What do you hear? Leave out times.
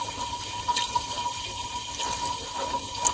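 Whirlpool dishwasher washing: water from its spray arms spraying and splashing inside the tub, heard from inside the machine, with many small splats and a steady whine over it.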